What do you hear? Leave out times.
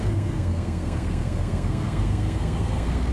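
Scania OmniCity N230UD double-decker bus under way, heard from inside the saloon: the five-cylinder diesel engine and automatic drivetrain run with a steady low rumble and whine.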